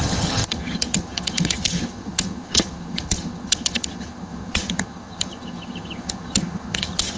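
Wood campfire crackling: sharp, irregular pops, a few every second. Before them comes a brief steady rushing noise that cuts off about half a second in.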